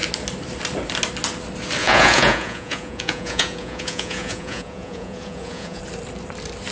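Parchment paper crinkling and a metal baking sheet clicking and scraping on a countertop as a toddler handles baked cookies, with one louder, longer scrape about two seconds in.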